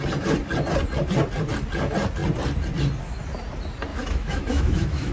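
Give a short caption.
Farrier's hoof rasp filing a donkey's hoof in repeated scraping strokes, levelling the trimmed foot.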